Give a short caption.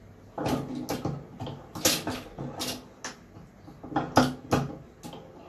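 An irregular run of about a dozen sharp metallic clicks and knocks from working a hand reloading press and handling a 9mm cartridge as the bullet is seated.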